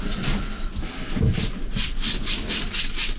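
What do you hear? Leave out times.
Hand pipe cutter being squeezed through plastic pipe.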